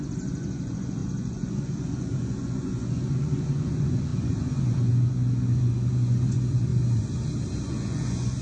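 Norfolk Southern diesel freight locomotive's engine running as the train approaches, a low steady drone that grows stronger about halfway through and then eases slightly.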